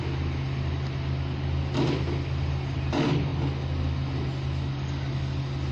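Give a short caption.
Heavy construction machinery's diesel engine running steadily with a low, pulsing drone.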